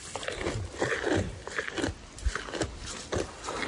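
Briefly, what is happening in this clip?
Highland cattle calf eating hay close by: faint, irregular crunching as it tears and chews the dry stalks.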